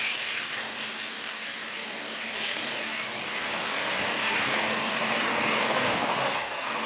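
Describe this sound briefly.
Diesel-hauled passenger trains passing at track side, the wheels rattling and clacking over the rails.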